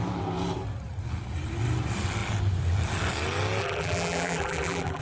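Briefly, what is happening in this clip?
Several full-size demolition derby cars' engines revving up and dropping back again and again over a steady low rumble, with occasional crashes of metal as the cars ram each other.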